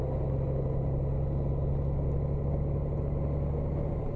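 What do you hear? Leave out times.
A car engine running steadily while the car drives along a road, with continuous road noise. The low engine note shifts in steps a few times.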